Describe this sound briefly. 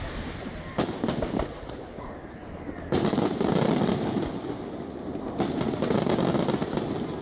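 Professional aerial fireworks display.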